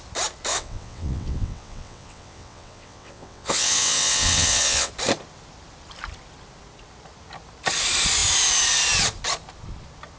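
Cordless drill-driver driving long screws into a timber post, in two runs of about a second and a half each, its whine dropping in pitch during each run. A few short clicks come right at the start.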